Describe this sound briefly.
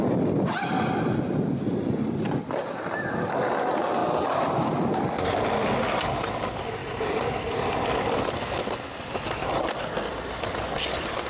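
Skateboard wheels rolling on concrete, with sharp clacks of the board popping and landing tricks several times, cut between takes.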